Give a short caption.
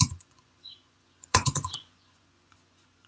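Typing on a computer keyboard.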